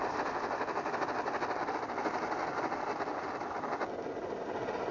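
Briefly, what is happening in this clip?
Liquid-fuel backpacking stove burning under a pot of water with a steady rushing hiss.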